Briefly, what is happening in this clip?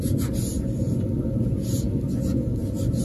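Pencil scratching on paper in short, irregular strokes while drawing small wavy lines, stars and hearts, over a steady low hum.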